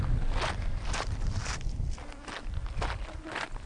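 Footsteps on a dry, rocky dirt trail, about two steps a second, each a short crunch of shoe on grit and stone.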